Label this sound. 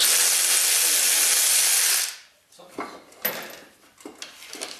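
power tool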